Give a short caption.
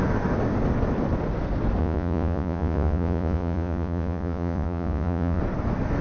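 Wind rushing over the microphone of a motorcycle cruising at steady road speed.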